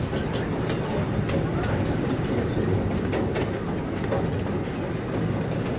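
Amusement park ride train running slowly along its track, heard from a passenger car: a steady rumble of wheels on the rails with occasional clicks.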